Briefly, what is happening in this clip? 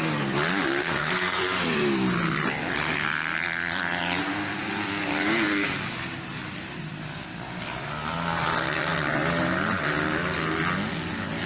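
250cc MX2 motocross bikes racing on a dirt track, their engines revving up and dropping back over and over as the riders shift and roll off for corners.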